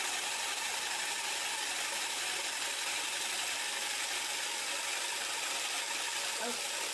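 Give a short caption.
Sabre saw (jigsaw) running steadily, its reciprocating blade cutting down through a raw butternut squash.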